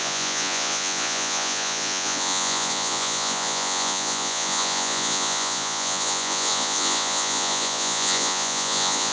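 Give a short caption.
Shallow mountain stream running over rocks, a steady rushing and gurgling of water.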